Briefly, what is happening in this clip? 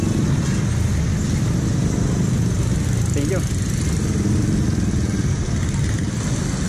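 Motorcycle engine idling close by, with other motorcycles running around it; the sound is a loud, steady, rough low rumble.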